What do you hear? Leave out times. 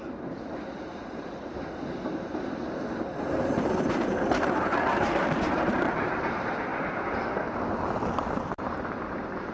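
A tram rolling past close by on street tracks: a rumble and clatter of wheels on the rails.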